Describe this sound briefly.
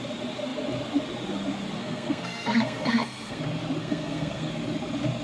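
Desktop FDM 3D printer at work: its stepper motors hum in shifting tones as the print head moves over the parts.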